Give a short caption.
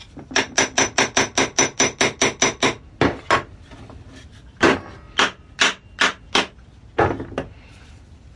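Small hammer tapping on the metal of a Lewin combination plane to drive out its steel fence shafts, which are stuck fast.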